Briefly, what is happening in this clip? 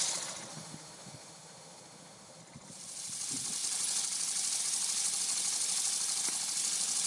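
Steady loud hiss of steam from a homemade model steam engine and its propane-tank boiler, with the engine running on steam.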